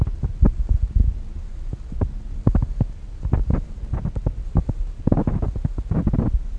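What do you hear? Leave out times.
Handling noise from a handheld GoPro camera being carried: irregular soft knocks and thumps over a low rumble.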